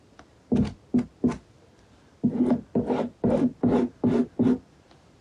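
Squeegee scraping chalk paste across a silkscreen transfer in short strokes, a few spaced out at first, then a quicker run of about three a second, smoothing out lumps and squeegee lines.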